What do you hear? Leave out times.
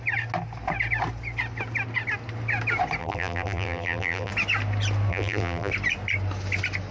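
Young white broiler chicks peeping without pause, many short high calls overlapping. A few sharp clicks and knocks come from a plastic bell drinker being handled and set down among them.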